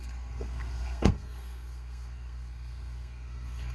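Rear side door of a 2014 Lexus GX 460 shut once, a single loud thud a little over a second in, over a steady low hum.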